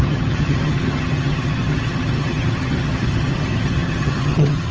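Water rushing steadily from a hose wand into a mop bucket of soapy water, over a low steady hum. A brief squeak comes about four and a half seconds in.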